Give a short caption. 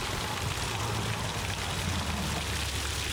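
Natural spring water splashing down a stacked-stone column onto rocks and moss, a steady rush of falling and spattering water.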